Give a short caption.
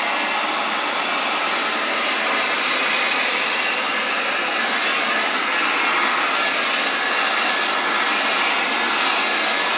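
Handheld hair dryer running steadily, blowing wet acrylic paint across a canvas.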